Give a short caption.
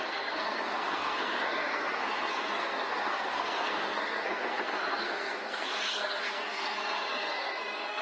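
Double-stack intermodal container well cars of a freight train rolling past close by: a steady, loud noise of steel wheels running on the rails.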